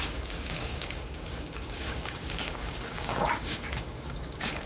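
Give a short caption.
Chihuahua gnawing a chew stick.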